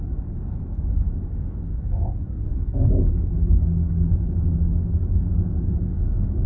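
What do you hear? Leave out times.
A car driving at highway speed, heard from inside the cabin: a steady low road and tyre rumble with a faint engine hum.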